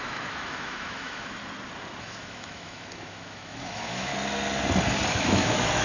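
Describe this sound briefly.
Cars passing over a railway level crossing.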